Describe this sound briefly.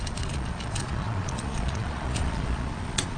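Cat crunching dry kibble from a plastic tray: a scatter of small crisp clicks.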